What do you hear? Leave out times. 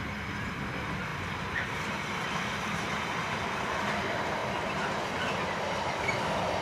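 Container wagons of an intermodal freight train rolling past at speed, a steady rumble of wheels on rail.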